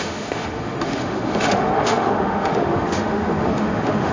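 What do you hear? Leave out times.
Wheel chock being set down on asphalt and pushed against a car tire, with footsteps.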